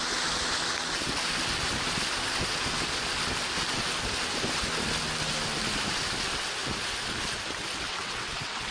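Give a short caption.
Boat engine running steadily under the rush of water past the hull and wind on the microphone.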